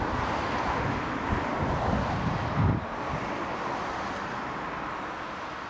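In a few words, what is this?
wind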